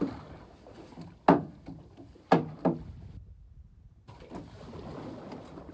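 Steady wind and sea noise on a small fishing boat, broken by four sharp knocks in the first half, the last two close together. About halfway through, the sound cuts out for nearly a second.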